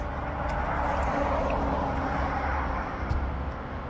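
A car passing on the street, its engine and tyre noise swelling over the first couple of seconds and then fading, over a steady low rumble of road traffic.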